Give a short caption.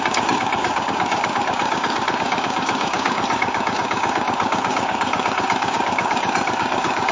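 Kamco walk-behind power tiller's single-cylinder diesel engine running steadily with a fast firing beat as it drives the rotary tiller over the field.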